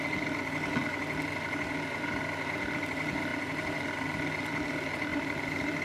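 KitchenAid stand mixer's motor driving its food-grinder attachment, running with a steady, even whine. The large turkey chunks are barely feeding through the grinder yet.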